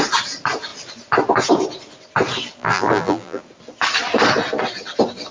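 Chalk writing on a chalkboard: short, irregular scratching strokes of chalk across the board surface.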